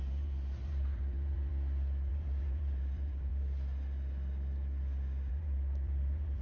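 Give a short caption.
Boat engine running steadily underway, a low, even drone heard inside the cabin.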